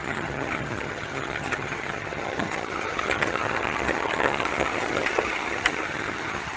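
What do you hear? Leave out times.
Bicycle ridden over rough ground onto a dirt path covered in dry leaves: the tyres rolling and crackling over leaves and twigs, with frequent small clicks and knocks throughout.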